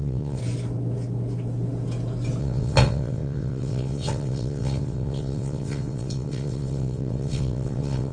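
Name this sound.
frying pan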